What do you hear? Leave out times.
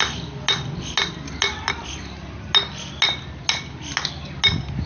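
Steel pick-hammer pecking the stone faces of a sil batta (grinding slab and roller).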